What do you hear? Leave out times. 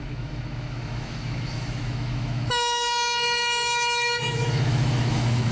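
WDP4D diesel-electric locomotive's EMD two-stroke V16 engine approaching at speed, its low drone growing louder as it nears.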